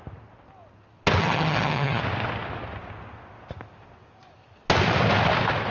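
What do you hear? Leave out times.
Ceremonial cannon salute firing as honors for a general officer.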